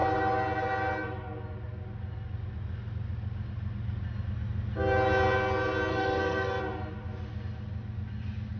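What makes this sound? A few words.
train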